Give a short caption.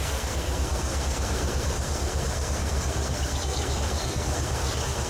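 Narrowboat engine idling with a steady, rapid low throb.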